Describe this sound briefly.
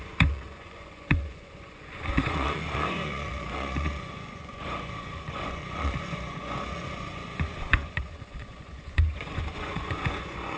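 Honda three-wheeler engine running under a rider, revving up and down as it is ridden, with heavy wind buffeting on the microphone and scattered sharp thumps.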